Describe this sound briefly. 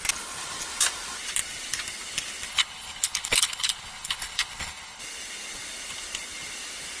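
Scattered clicks and clinks of small plastic and metal parts as BMW E30 front indicator lamps are taken apart with a screwdriver on a wooden workbench.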